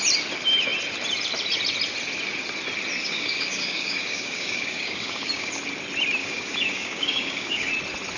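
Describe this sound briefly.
Wild birds chirping and singing short rapid trills over a steady high-pitched drone.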